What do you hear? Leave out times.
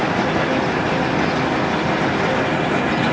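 Comofra horizontal feed mixer running empty, its augers turning in the tub: a steady mechanical drone and rattle.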